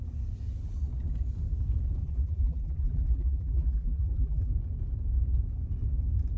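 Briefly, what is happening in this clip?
Steady low road and engine rumble heard from inside a moving vehicle's cabin.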